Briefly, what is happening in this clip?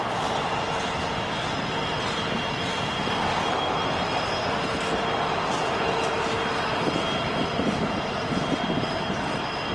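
Freight trains passing. First, BNSF diesel locomotives and tank cars run by at speed.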